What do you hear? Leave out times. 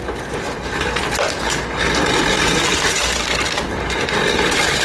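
Refrigerator door dispenser running on crushed ice.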